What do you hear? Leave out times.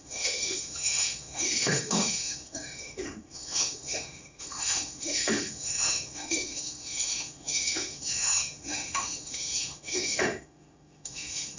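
Metal spoon stirring milk in a stainless steel pot, clinking and scraping against the pot's sides and bottom over and over.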